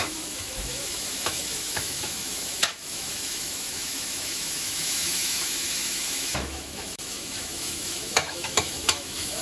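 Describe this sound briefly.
Chopped meat sizzling on a wide, shallow round tantuni pan while a metal ladle scrapes and knocks against the pan as it is stirred.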